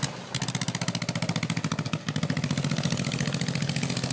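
Fuel-injected kart-cross engine running under throttle as the kart drives off, a rapid, even firing pulse. The power dips briefly twice, about half a second in and again just after two seconds.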